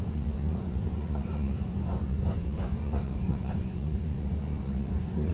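Light scratching and ticking as lace and denim are handled and pressed down while hot-gluing, a quick run of small ticks about one and a half seconds in, over a steady low hum.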